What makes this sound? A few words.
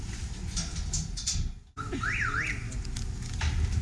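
alarm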